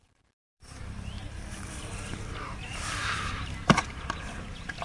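About a second of dead silence, then faint outdoor ambience with a single sharp knock about three and a half seconds in.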